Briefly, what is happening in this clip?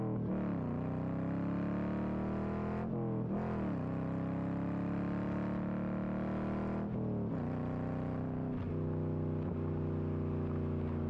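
2000 C5 Corvette's LS1 V8 through a MagnaFlow exhaust, heard at the tailpipes while driving. It accelerates through several gear changes.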